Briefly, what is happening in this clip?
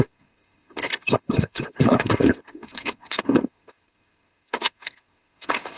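Small clicks and rustles of hands handling a clear plastic Rubik's Clock shell and a superglue tube while gluing in its magnets.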